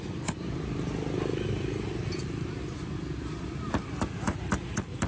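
A steady low rumble, and from about four seconds in a quick run of sharp taps, about four a second, like a spoon tapping a balut (boiled fertilised duck egg) shell to crack it open.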